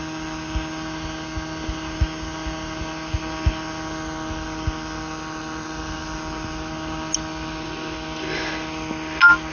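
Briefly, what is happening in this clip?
Steady electrical hum at a low level.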